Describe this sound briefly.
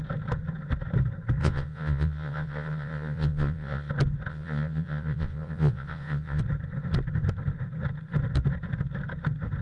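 Windsurf longboard running fast over choppy water, heard through a camera mounted on its nose.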